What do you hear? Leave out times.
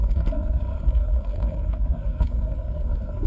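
Steady low rumble of a mountain bike rolling along a dirt road, picked up by a camera mounted on the front fork: wind on the microphone and tyre noise, with frequent small knocks and rattles from the bike.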